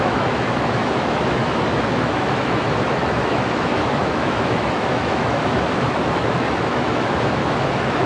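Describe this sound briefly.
Steady rushing of a creek spilling over a small rocky fall.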